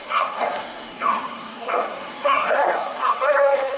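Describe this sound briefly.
A pack of rabbit-hunting dogs barking and baying in quick, overlapping voices as they run a rabbit through the brush, the sound of the dogs on the rabbit's track.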